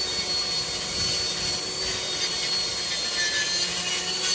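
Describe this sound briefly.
Electric die grinder with a small abrasive wheel grinding down flame-spray weld on a cast-iron transmission housing, its motor whine sagging in pitch as the wheel bites and recovering as it eases off.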